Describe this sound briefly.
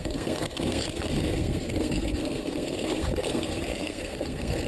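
Mountain bike riding fast down a dirt and gravel trail: tyres rolling and crunching over the ground, the bike rattling and knocking over bumps, and wind buffeting the microphone.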